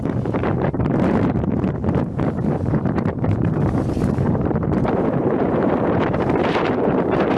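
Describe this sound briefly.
Wind buffeting the microphone: a steady, loud rushing noise with irregular gusty flutter throughout.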